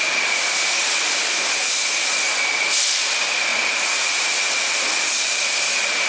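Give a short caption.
A 6-litre PET bottle filling line running.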